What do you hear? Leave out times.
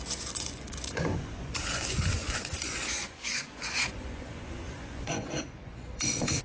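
Water rushing steadily through a DIY manual espresso machine as it is flushed.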